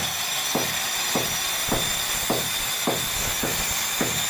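Corded electric angle grinder cutting a groove into a brick wall: a steady high-pitched whine, with a dull knock about every half second.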